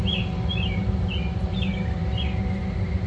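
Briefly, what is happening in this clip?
A nearby machine humming steadily and low, with faint steady tones above the hum and no break or change.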